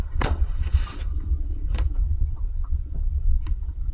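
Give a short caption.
Low, steady rumble of room tone.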